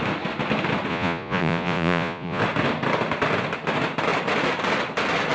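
A long string of firecrackers going off in a rapid, continuous crackle.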